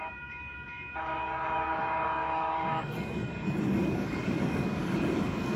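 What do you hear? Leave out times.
Railroad crossing warning bells ring rapidly and steadily throughout.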